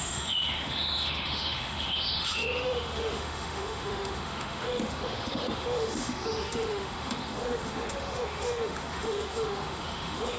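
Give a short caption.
A dove cooing in a run of repeated low phrases, with songbirds chirping higher up at times.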